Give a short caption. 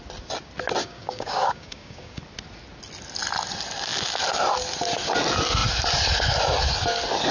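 Chocolate and butter heating in a cast-iron pot, with scattered light crackles and clicks.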